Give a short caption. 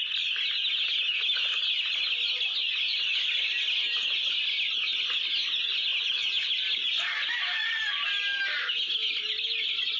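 A flock of young chickens peeping continuously in a dense, high-pitched chorus, with a few lower, arched calls standing out now and then.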